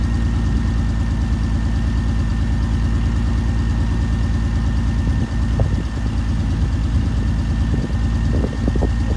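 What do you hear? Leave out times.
BMW E46 320i's straight-six engine idling steadily through a straight-piped exhaust.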